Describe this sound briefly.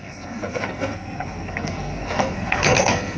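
Hydraulic breaker on a Komatsu PC70-8 excavator hammering concrete: short bursts of rapid blows.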